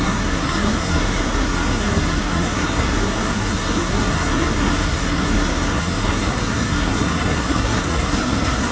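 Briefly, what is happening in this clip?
Steady hum and fan noise inside a parked car's cabin.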